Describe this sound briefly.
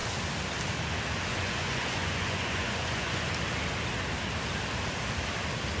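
Wind rushing through the leaves of the trees and buffeting the microphone: a steady hiss with a low rumble underneath, swelling briefly a few times as gusts pass.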